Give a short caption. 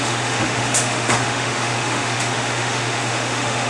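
Steady low hum of a running fan or machine.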